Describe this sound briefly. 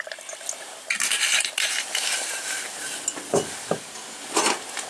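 Snowmobile engine running during a ride.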